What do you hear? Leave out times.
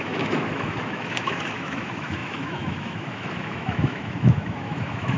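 Sea waves washing over a rocky shore, a steady rush and trickle of water.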